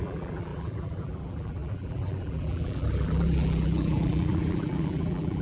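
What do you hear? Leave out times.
Road traffic passing.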